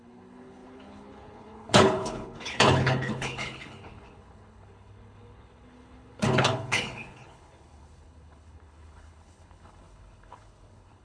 Ruppichteroth, glass recycling container
recorded july 1st, 2008.
project: "hasenbrot - a private sound diary"
Ruppichteroth, Germany